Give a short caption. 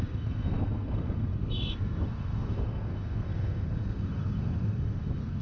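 Motorcycle riding on the road with wind rushing over a helmet-mounted microphone.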